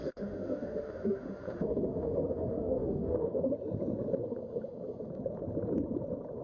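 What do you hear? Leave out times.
Scuba diver breathing through a regulator, heard underwater.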